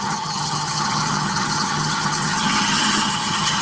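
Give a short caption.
Washing machine running, water churning in the drum over a steady tone.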